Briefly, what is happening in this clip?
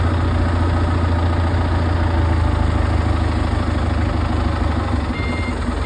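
A loading vehicle's engine runs steadily and rises under load.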